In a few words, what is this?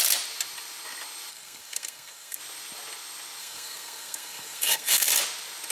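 cordless ratchet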